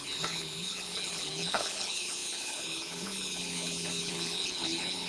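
Fiber laser marking machine etching a mirror: a buzzing hum whose pitch holds, then steps and slides as the scan head traces the pattern, over a high hiss, with a few sharp clicks.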